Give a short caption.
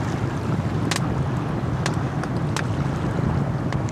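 Clay tiles cracking and bursting with sharp pops inside a wood-fired stone-and-clay kiln, over the steady rush and crackle of the fire.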